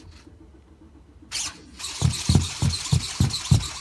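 Mekamon robot spider's leg servos whirring as it lifts and waves its front legs. Quiet at first, a short burst about one and a half seconds in, then steady servo noise from two seconds in with a low pulse about three to four times a second.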